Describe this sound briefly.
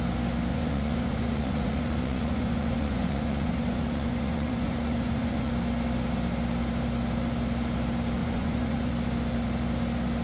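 Ship's machinery running: a loud, steady drone with a strong low hum at one pitch.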